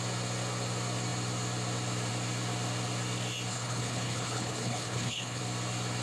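Taig CR19 CNC milling machine running a program: the spindle motor runs steadily while the end mill cuts a wooden block, a constant motor hum with a hissing cutting noise over it.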